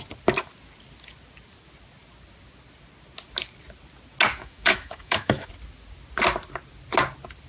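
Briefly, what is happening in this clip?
Glossy dark blue slime being squeezed and kneaded by hand, giving sharp pops and clicks of trapped air in quick clusters.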